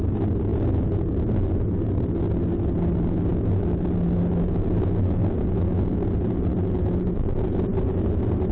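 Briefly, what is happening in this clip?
Loud, steady wind buffeting and road rumble on a mountain bike's fork-mounted action camera while riding on asphalt, a deep constant roar with a low hum from the rolling tyre.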